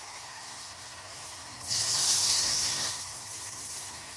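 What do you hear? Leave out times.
An electric motor driving an HTP high-pressure washing pump runs with a steady hum, while the high-pressure water jet from the spray hose hisses against the shed floor, swelling into several loud bursts of spray.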